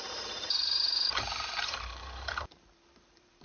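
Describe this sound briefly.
A cordless drill boring holes through an aluminium plate in short whining runs, preceded by a quick series of about five sharp metallic knocks.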